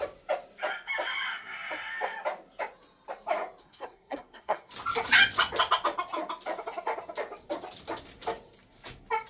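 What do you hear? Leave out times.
Red junglefowl clucking in short, repeated notes.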